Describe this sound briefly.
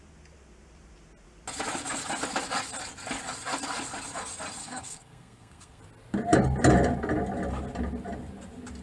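Scraping, rubbing and clattering of work on a charcoal kettle grill as its grate is handled and wiped with a cloth.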